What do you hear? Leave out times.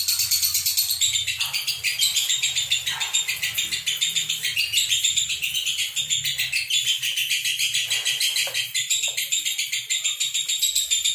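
Caged lovebirds, Fischer's and masked, chirping rapidly and without pause: the nonstop 'konslet' chatter that keepers use to train other lovebirds.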